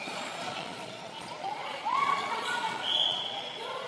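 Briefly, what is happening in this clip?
Indoor volleyball rally in a large hardwood-floored gym: a few sharp smacks of the ball being hit or landing on the floor, amid players' shouts and calls.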